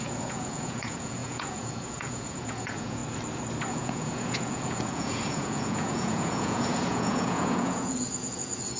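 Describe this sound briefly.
Crickets chirping in a steady high trill.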